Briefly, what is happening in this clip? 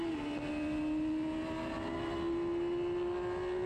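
Racing motorcycle's engine heard from the bike itself at track speed, over heavy wind rush.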